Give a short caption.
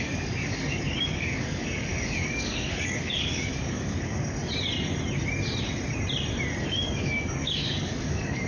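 Rainforest chorus: many birds calling at once, short sharp calls that sweep downward, one after another without pause, over a steady background hiss and a thin, steady high-pitched drone.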